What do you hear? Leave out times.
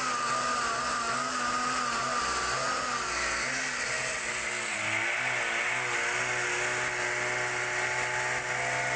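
Small engine of a portable fire pump running steadily.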